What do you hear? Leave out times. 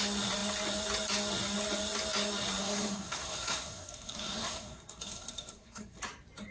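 Cobra Class 4 leather sewing machine stitching slowly through a leather sheath.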